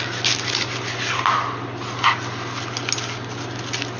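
Kitchen knife chopping fresh cilantro on a plastic cutting board: a run of irregular light knocks of the blade on the board. A faint steady low hum runs underneath.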